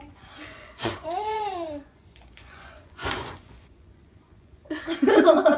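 A nine-month-old baby laughing in a loud, quick run of giggles about four and a half seconds in, after a short high-pitched squeal. Two sharp puffs of breath blowing at the candles come before the laughter.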